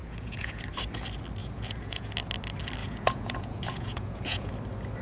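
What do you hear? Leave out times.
Close rubbing and scraping of a cat's fur against the camera.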